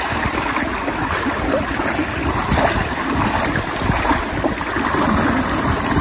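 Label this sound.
wind and water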